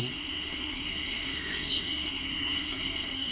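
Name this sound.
car door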